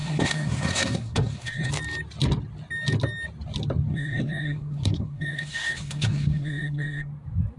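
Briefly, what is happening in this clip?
Brake pedal pumped repeatedly by foot, with soft knocks, to build hydraulic pressure before the caliper bleeder is opened to let air out.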